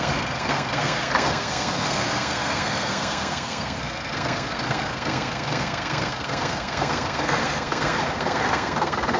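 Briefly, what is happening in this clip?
Scania T93 truck's diesel engine idling steadily just after being started.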